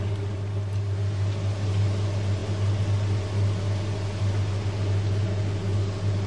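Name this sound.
hum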